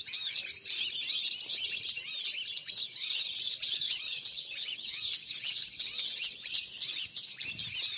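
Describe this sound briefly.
A dense, continuous chorus of high chirps and rapid sharp ticking calls from many small birds such as sunbirds, with no pauses. This is a noisy ("ribut") bird-lure recording, made to draw wild small birds down to a trapper.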